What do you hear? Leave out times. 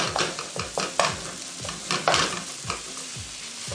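A spatula scraping and stirring onion-tomato masala with green chillies in a non-stick frying pan, several quick strokes over a constant frying sizzle.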